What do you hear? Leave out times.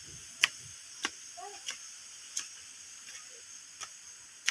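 Footsteps climbing concrete steps.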